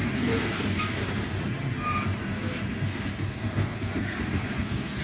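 Loaded coal hopper cars rolling past close by: a steady rumble of steel wheels on rail, with a couple of brief high wheel squeals about one and two seconds in.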